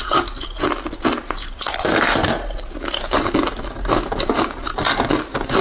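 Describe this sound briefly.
Hard clear ice cubes being bitten and chewed.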